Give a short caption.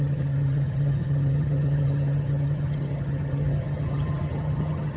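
The Rolls-Royce AE 3007 turbofan of an Embraer ERJ-145 spooling up, heard from inside the cabin.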